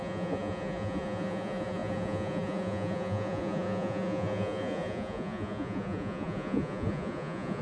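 Gree GMV-X VRF air-conditioning outdoor unit running just after commissioning: a steady mechanical hum from the compressor and fans, with a higher tone that stops a little past halfway.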